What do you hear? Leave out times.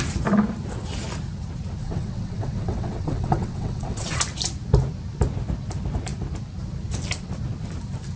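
Sheets of paper being handled and readied for gluing.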